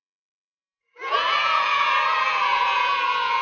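A group of children cheering, starting suddenly about a second in and held loud and steady.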